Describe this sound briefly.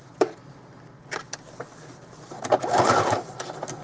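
Electric sewing machine stitching in a series of short bursts, going forward and back in reverse to sew a short tacking stitch through a gathered elastic waistband casing, which keeps the elastic flat and the gathers even.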